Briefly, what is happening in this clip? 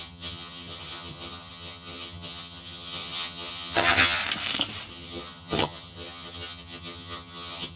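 Soap-foam-soaked car sponges being squeezed and kneaded by hand: a steady wet crackling and squelching.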